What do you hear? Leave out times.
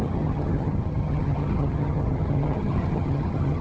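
Gulfstream business jet landing and rolling out on a wet runway, its engines a steady low rumble.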